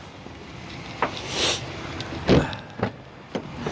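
A car door's single sharp clunk about two and a half seconds in, with faint handling clicks and a soft rustle before it.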